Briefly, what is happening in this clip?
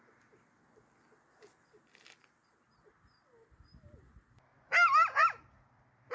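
A dog barking in quick runs of four to six barks.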